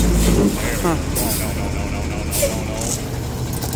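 Tow truck's engine running under load as its winch drags the car back over the concrete barrier: a low steady drone that drops and changes about two-thirds of a second in, then carries on lower and rougher, with a few brief hissy scrapes.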